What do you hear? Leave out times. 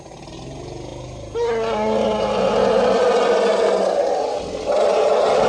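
Elephant roaring.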